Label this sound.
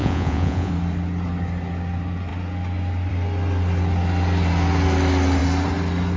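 skid steer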